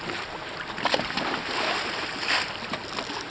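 Small waves lapping and slapping against a boat's hull, with irregular splashes, the loudest about one and two and a half seconds in, over wind on the microphone.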